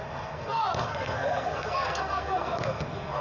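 A football kicked twice, two brief thuds about a second apart near the start and toward the end, amid players shouting and calling to each other on the pitch.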